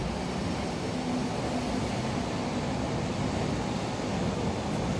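Yellow Berlin U-Bahn train running past the platform at close range: a loud, steady rumble of wheels on rails and the train's running gear.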